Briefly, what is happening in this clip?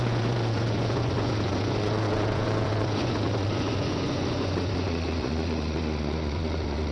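Motorcycle engine running loudly at a steady road pace, picked up by a camera on the bike itself over road and wind noise.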